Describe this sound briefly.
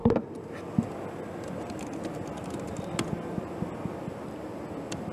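Typing on a computer keyboard: scattered soft key clicks over a faint steady background hum.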